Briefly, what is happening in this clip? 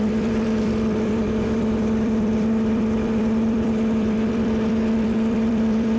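Porsche 917's air-cooled flat-12 racing engine idling steadily.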